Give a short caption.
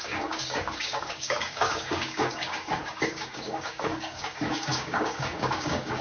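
Water sloshing and splashing in a basin of foamy bathwater with a cat sitting in it, in quick irregular splashes.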